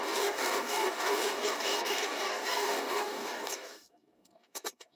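A woodturning tool cutting into a wooden tool handle spinning on a lathe: a steady rough scraping over the lathe's hum as the tenon for the metal ferrule is shaped. The cutting stops abruptly about three and a half seconds in, leaving a few faint clicks.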